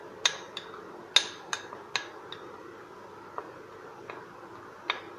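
Metal spoon clinking against a small glass bowl while stirring a dry spice mix, in light, irregular taps.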